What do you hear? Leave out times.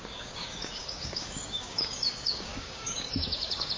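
Several songbirds singing high, quick phrases, some of them fast trills of short notes.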